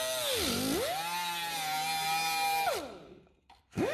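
Angle grinder cutting into a metal pipe: its motor whine sags sharply under load about half a second in, recovers and runs steady, then winds down after about three seconds and spins up again near the end.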